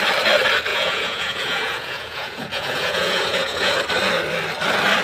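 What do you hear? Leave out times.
Plastic toy tanker truck rolled across a tile floor, its plastic wheels and body giving a steady clattering rattle.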